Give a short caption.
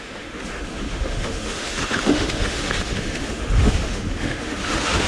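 Mountain bike riding fast down a dirt singletrack: tyres running over soil and roots, with rattles and knocks from the bike over bumps, and wind rumbling on the microphone. The noise swells and eases as the trail changes.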